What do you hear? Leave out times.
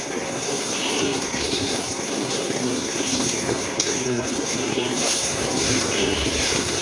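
Water running from a garden hose and splashing steadily onto a wet tiled floor as it is washed.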